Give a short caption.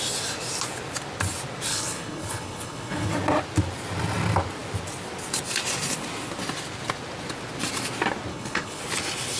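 Square origami paper being folded and creased by hand: irregular crisp crinkles and clicks as folds are pressed flat, with brief soft rustling as the sheet is handled and turned over.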